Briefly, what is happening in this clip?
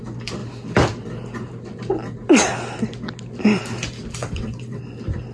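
Dogs vocalizing and moving about.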